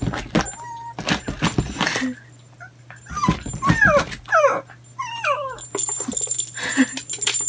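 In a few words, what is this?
dog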